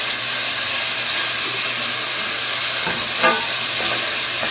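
Olive oil and red pepper paste sizzling steadily in a stainless steel pot while a wooden spoon stirs them through.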